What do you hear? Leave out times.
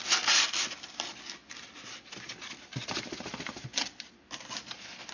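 Hands rummaging in a cardboard box during unpacking: cardboard and paper rustling and scraping, with scattered clicks and knocks of parts being handled.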